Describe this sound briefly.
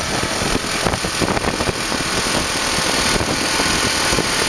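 A small open buggy's engine runs as the buggy drives along a paved road, its pitch rising and falling with speed. Dense wind and road noise run over it.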